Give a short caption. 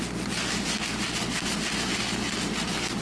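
An isopropyl alcohol wipe rubbing across a laptop GPU die in quick, repeated strokes, scrubbing off old dried thermal compound residue.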